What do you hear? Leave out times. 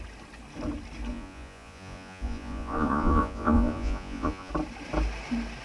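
Small outrigger fishing boat on open sea: irregular knocks and splashes of water against the hull in clusters, over low rumbling that comes in bursts.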